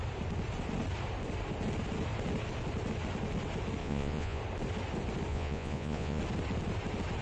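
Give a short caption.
Kerala temple fireworks (vedikettu): a dense, unbroken barrage of explosions and crackling that merges into one loud, steady, thunder-like rumble.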